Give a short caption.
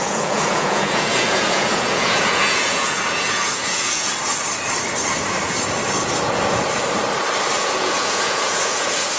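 Freight cars of a long train rolling past, their steel wheels clattering steadily over the rails.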